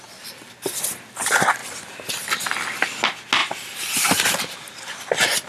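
Paper and card rustling and scraping in irregular spurts as a piece of memorabilia is worked out of a tight pocket in a book, with a few sharp ticks of handling, the sharpest about three and a half seconds in.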